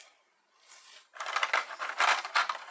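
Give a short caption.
Clear plastic blister tray crackling and clicking as hard plastic figure parts are pried out of it by hand, in two spells of handling.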